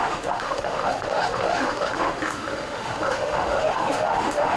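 Metal spoon stirring thick curd in a clay pot: quick, irregular scraping and clinking against the pot with the wet stir of the curd.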